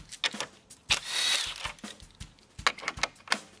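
Cordless drill-driver with a 10 mm socket spinning out a grille nut in a short whir about a second in, among scattered light clicks and taps of the tool and socket on the plastic trim.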